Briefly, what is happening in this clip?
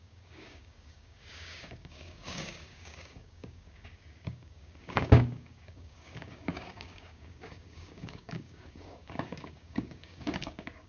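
Cardboard boxes and packaging handled by hand: scattered taps and knocks on cardboard.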